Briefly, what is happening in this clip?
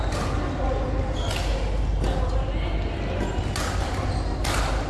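Badminton rally.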